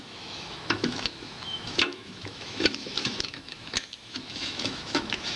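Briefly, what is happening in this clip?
Irregular clicks, taps and scrapes of a screwdriver prying at the plastic spout seal of a rectangular metal can.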